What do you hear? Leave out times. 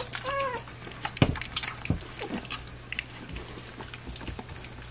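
Three-week-old Standard Schnauzer puppies nursing: scattered little clicks and smacks.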